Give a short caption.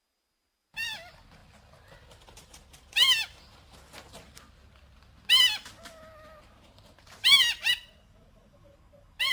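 An eagle calling.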